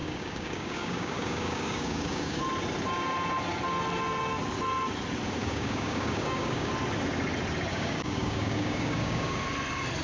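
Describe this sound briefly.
Rain and road traffic on a wet street: a steady hiss of rain and tyres.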